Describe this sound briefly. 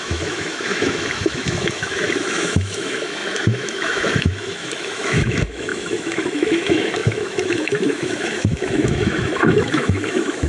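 Water heard through a camera held under water while snorkelling.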